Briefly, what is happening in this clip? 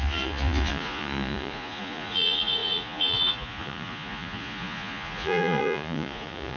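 Steady road-traffic noise with vehicle horns honking now and then: a few faint toots.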